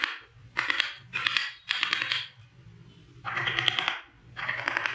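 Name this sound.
carving gouge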